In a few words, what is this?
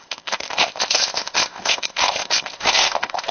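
card pack wrapper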